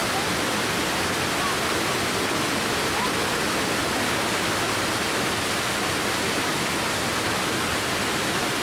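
Waterfall pouring down a rock face into a pool, a steady, even rush of water.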